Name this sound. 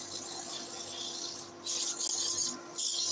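lathe sanding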